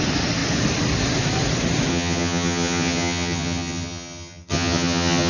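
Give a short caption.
Waterfall pouring into a rock pool: a steady, loud rush of falling and splashing water.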